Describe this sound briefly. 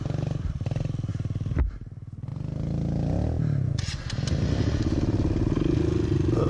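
Small Kawasaki dirt bike engines running at a steady part throttle, with small rises and falls in revs.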